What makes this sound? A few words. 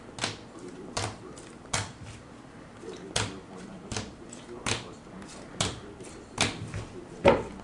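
trading cards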